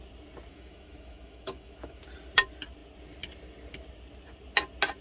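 A fork mashing boiled potatoes in a saucepan. Its tines knock against the pot in irregular sharp clicks, about half a dozen times, over a faint low hum.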